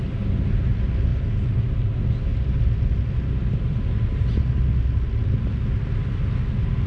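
Boat engine running at a steady pace: a constant low rumble with a faint steady hum above it.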